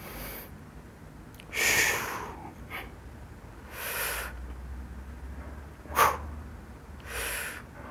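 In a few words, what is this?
breathing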